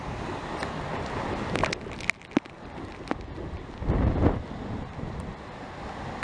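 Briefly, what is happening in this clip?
Severe thunderstorm: strong gusting wind and heavy driving rain. The noise swells and eases with each gust.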